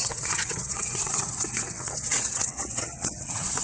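Child's push tricycle rolling along an asphalt path: a quick, irregular rattling and clicking from its plastic wheels and frame.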